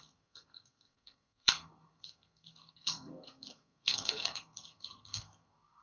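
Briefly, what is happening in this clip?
Small clear plastic bag crinkling in the hands in irregular bursts as blue insulated crimp terminals are picked out of it.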